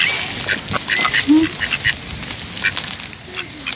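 Ducks quacking: several short calls, scattered among brief chirps and clicks.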